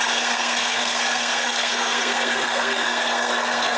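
Studio audience applauding steadily, heard through a television's speaker.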